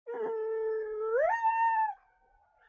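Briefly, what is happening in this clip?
Coyote howling.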